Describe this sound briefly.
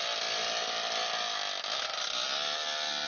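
Two-stroke drag motorcycle engine revving high and held, a buzzy, chainsaw-like note.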